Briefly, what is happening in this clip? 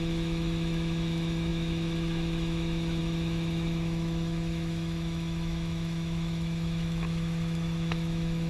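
Short SC.7 Skyvan's twin turboprop engines and propellers in cruise, a loud steady drone with a strong low hum heard inside the cockpit.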